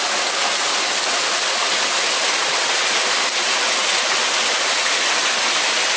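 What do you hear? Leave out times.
Shiraito Falls: many thin threads of water spilling from a mossy rock face and splashing below, making a steady, even hiss that is brightest in the upper range.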